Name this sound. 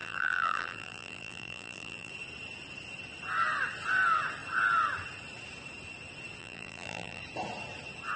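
crow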